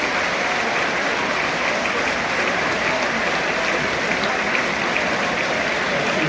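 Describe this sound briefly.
Football stadium crowd applauding: dense, steady clapping.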